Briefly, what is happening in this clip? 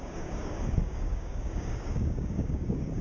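Ocean surf washing steadily, with wind buffeting the microphone in irregular low rumbles.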